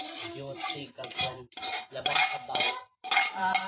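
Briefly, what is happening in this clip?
A cooking utensil scraping and knocking against a metal wok in many quick strokes, the wok ringing with each knock, as cooked pancit noodles are scraped out of it.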